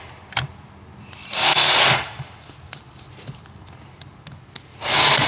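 Small clicks of plastic and metal as a 2016 Honda Civic seatbelt retractor's spring cover is worked into place by hand, with a sharp, louder click near the end as the spring engages. Slow breaths out come between the clicks.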